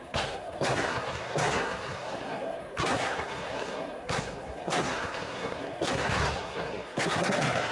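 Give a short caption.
Aerial fireworks firing in quick succession.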